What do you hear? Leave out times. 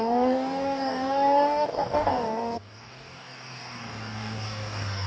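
Rally car engines on a stage run, one after another. The first builds in loudness and rises in pitch as it accelerates, with breaks in the note at the gear changes.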